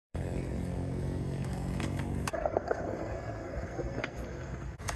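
Skateboard wheels rolling on concrete. About two and a half seconds in, a sharp clack as the board lands on a low metal rail, then a scraping slide along the rail for about two seconds.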